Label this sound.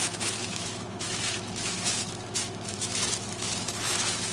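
packaging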